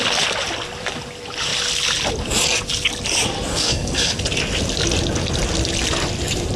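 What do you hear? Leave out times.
African elephant browsing in dry bush: leaves rustle and twigs snap in irregular bursts.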